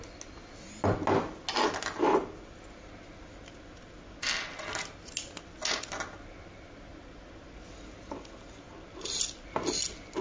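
Handling of small hard plastic parts from a disassembled wireless follow-focus motor: clicks and brief rattles in three short clusters, about a second in, around four to six seconds in, and near the end.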